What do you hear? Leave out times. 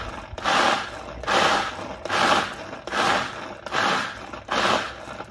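Pull-cord manual food chopper crushing Oreo biscuits.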